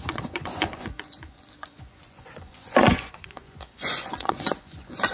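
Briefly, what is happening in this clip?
Utensils and containers clattering as they are handled in a camp kitchen box.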